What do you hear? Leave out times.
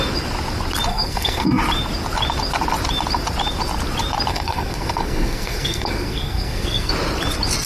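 Rustling and handling noises of hands working in grass and leaves, with a few sharp clicks.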